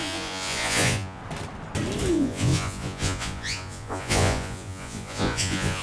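A house door opening and shutting, with latch clicks and knocks. The loudest knock comes about four seconds in. A dog gives a short whine about two seconds in.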